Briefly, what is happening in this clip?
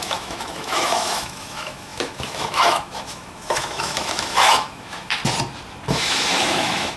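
Glass spice jars and containers handled in a kitchen cabinet: clinks and knocks as they are lifted out and set down.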